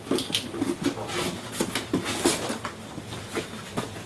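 A quiet, irregular run of small rustles and clicks from objects being handled at a desk.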